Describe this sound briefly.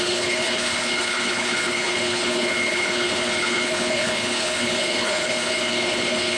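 An electric blower motor runs steadily, a constant rush of air with a whine made of several held tones.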